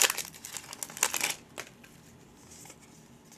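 Crinkling of an opened foil booster-pack wrapper as a stack of trading cards is slid out of it, a crackly rustle with small clicks lasting about two seconds.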